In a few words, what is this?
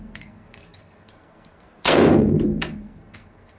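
rifle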